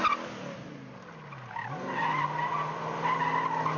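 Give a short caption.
TVR sports car doing donuts.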